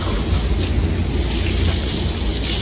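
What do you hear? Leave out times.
Water spraying from a garden hose onto a tractor and fertilizer spreader, rinsing off fertilizer residue, a steady hiss over a low rumble.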